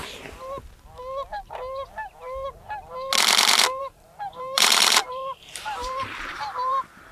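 Geese honking in flight: many short, repeated honks. Two loud bursts of rapid-fire camera shutter clicks come about three and four and a half seconds in.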